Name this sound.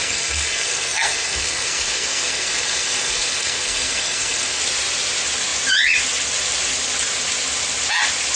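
parrot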